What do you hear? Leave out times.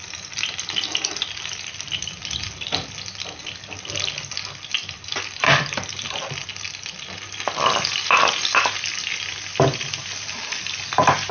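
Garlic frying in oil in a nonstick pan with a soft, steady sizzle.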